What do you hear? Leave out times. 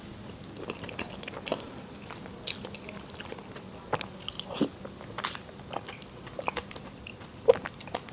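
Close-miked chewing and mouth sounds of someone eating a soft cream-layered persimmon crepe cake, heard as irregular clicks and smacks.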